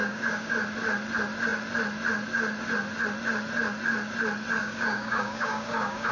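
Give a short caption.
Pampered Chef Deluxe blender running its wash cycle: the motor hums steadily while the liquid churns in the jar, with a quick, regular pulsing.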